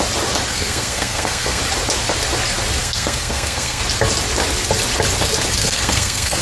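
Chopped onion frying in a little oil in a stainless steel wok: a steady, soft sizzle, with a few light clicks scattered through it.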